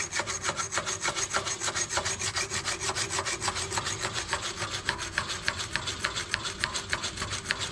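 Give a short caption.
Hand file scraping back and forth along a cut aluminium square tube clamped in a bench vise, smoothing and evening up the edge left by the angle grinder.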